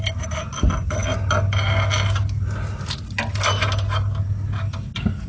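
Irregular metallic clicks, clinks and scrapes as a keyed washer is worked over a VW Beetle swing axle and wiggled into place at the transaxle. A steady low hum runs underneath.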